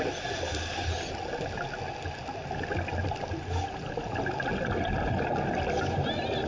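Underwater ambience: muffled water noise with gurgling, a few low thumps and brief hissy bursts.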